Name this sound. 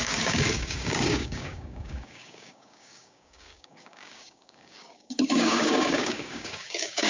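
snow shovel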